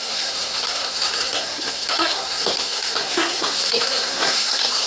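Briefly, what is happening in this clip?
Stir-frying in a steel wok: a metal ladle knocks and scrapes against the pan while garlic and chilies sizzle in oil.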